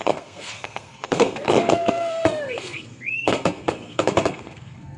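Fireworks display: aerial shells bursting in two clusters of rapid, crackling bangs, one about a second in and one past the middle, with several whistling tones gliding up and down in pitch between them.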